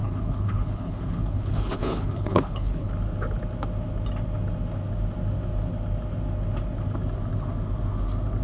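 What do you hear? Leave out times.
Miele W 5873 front-loading washing machine tumbling a wet load of dark cotton laundry during the wash, with a steady low hum. A few short clicks, about three, come from buttons or zippers knocking against the drum.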